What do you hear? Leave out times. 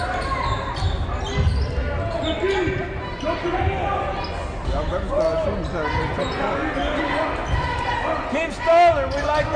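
Basketball game in a gymnasium: a ball dribbling on the hardwood court amid many spectators' voices echoing in the hall.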